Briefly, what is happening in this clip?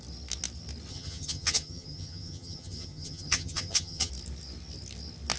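Wood campfire crackling, with irregular sharp pops.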